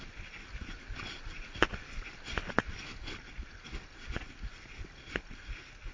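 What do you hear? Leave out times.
Fat bike rolling over a packed snow trail: a steady rumble of the tyres on snow with the bike rattling over bumps, and a handful of sharp knocks.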